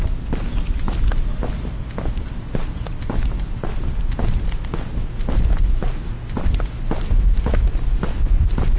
FX Footsteps Outside Pavement01
footstep, foot, shoe, foley, walk, walking, steps, step, footsteps, feet